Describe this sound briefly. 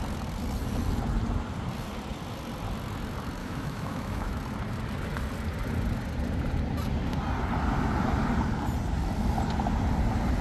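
Steady low rumble of city traffic, swelling and easing slightly.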